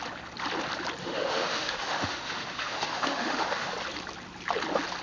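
Pool water splashing and sloshing as children move around in it.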